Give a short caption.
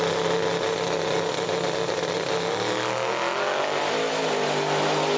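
Several cars' engines revving hard at the drag strip, each held at high revs with the pitch sliding up and down.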